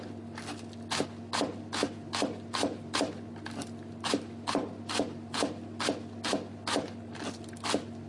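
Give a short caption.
Kitchen knife thinly slicing a green onion on a plastic cutting board.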